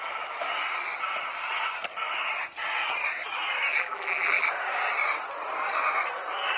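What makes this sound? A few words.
chicken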